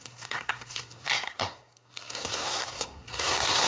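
Crunchy lava rock slime with a clear base being handled and pressed, giving scattered sharp crackles at first. About halfway in it turns to dense, continuous crunching as both hands press down into it.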